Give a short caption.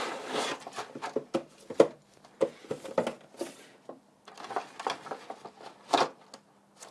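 Cardboard box and clear plastic packaging tray being handled: irregular crinkling and rustling of the plastic.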